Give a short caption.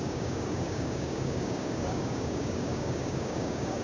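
Steady, even background din of a busy exhibition hall, a dense low rumble with no single voice or event standing out.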